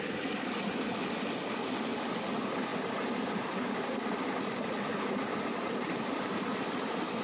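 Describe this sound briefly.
Shallow river water flowing and rippling over stones, a steady rushing burble.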